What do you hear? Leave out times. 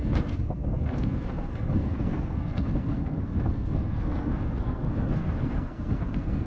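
Wind buffeting a GoPro Max action camera's microphone as a mountain bike rides fast down a dirt trail: a loud, steady low rumble with many small clicks and knocks from the bike rattling over the ground.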